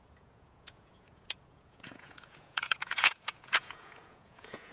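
Clicks and scrapes of a SIG Pro SP2340 pistol being put back together: the slide, with its recoil spring, is handled and slid onto the polymer frame. Two single clicks come first, then a cluster of clicks and short sliding scrapes about three seconds in, and a few lighter clicks near the end.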